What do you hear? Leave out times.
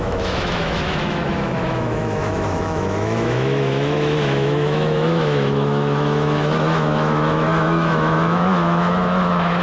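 30 hp two-cylinder racing outboard on a tunnel-hull race boat, heard from on board, running flat out at a steady pitch.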